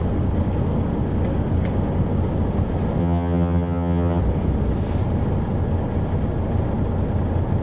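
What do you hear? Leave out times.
Detroit Diesel Series 60 inline-six diesel of a 2001 MCI D4000 coach heard from the rear seats inside the bus, running steadily under way with a low drone.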